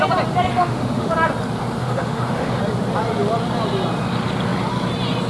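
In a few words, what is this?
voices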